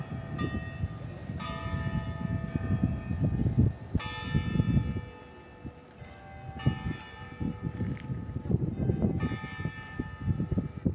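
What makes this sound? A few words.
clock bell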